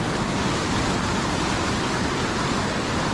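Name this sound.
rushing noise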